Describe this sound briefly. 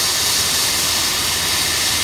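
Air ambulance helicopter on the ground with its turbines running: a steady high turbine whine over a loud hiss.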